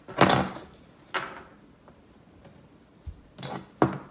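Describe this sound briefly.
Plastic toy dentist-set pieces and a Play-Doh tub being handled: irregular clicks, taps and knocks with short pauses between them.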